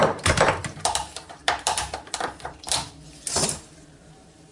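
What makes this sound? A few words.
screwdriver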